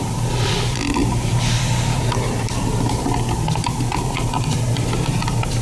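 Near-quiet room tone: a steady low hum with faint, irregular small clicks and ticks scattered throughout.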